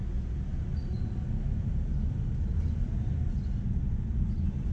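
Steady low rumble of a car's engine and road noise, heard from inside the cabin while driving slowly through traffic.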